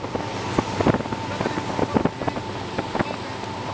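A boat's engine running steadily, with wind on the microphone and several short, sharp knocks.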